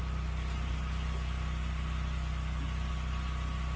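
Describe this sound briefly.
An engine running steadily at idle.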